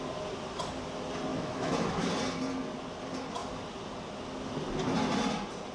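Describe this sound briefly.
Packing-line machinery with a multihead weigher running with a steady hum.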